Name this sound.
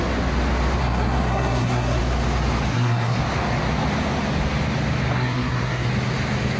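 surf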